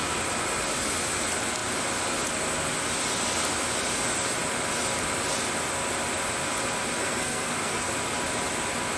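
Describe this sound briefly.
Steady hum and hiss of cleanroom air handling, with a few steady tones running through it.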